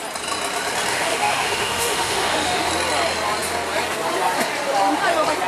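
Voices chattering over a steady engine hum, with a whine that rises in pitch over the first three seconds; the engine fades out about four to five seconds in.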